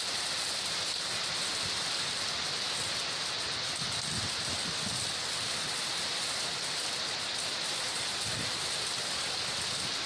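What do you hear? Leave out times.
Heavy typhoon rain pouring down steadily onto the street and roofs, a dense, even hiss that holds at one level throughout.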